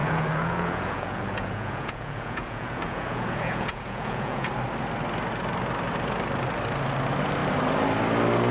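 Motor traffic running steadily, with a few sharp clicks in the middle; near the end one engine speeds up, its pitch rising.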